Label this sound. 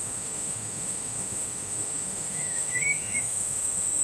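insects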